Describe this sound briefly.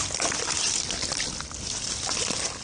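Bare hands digging and groping through wet mud and shallow muddy water among water hyacinth.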